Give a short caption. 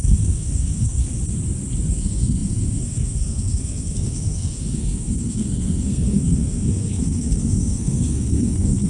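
Night insects: a steady high-pitched insect drone.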